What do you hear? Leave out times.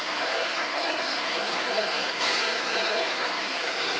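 High-frequency ERW steel pipe mill running, forming steel strip through its roll stands and welding it into tube. It makes a steady, loud mechanical noise with faint humming tones that shift up and down.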